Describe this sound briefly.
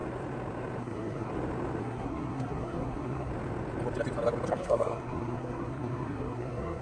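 Steady road and engine noise heard from inside a car's cabin while cruising at about 88 km/h on an expressway: a constant low drone under a wide even rush of tyre noise.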